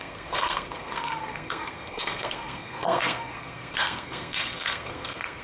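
Footsteps going down concrete stairs strewn with broken plaster and rubble: a run of irregular knocks and crunches, the loudest a little past two and a half seconds in.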